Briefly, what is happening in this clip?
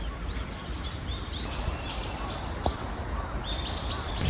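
Outdoor ambience with birds chirping.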